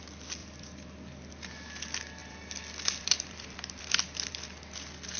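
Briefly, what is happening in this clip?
Thin plastic bag of crackers crinkling and crackling as it is pulled open, in short irregular bursts.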